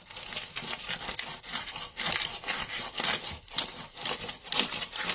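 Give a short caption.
Rapid scrubbing and sanding strokes on the top of a flooded lead-acid battery, rubbing off acid residue by hand.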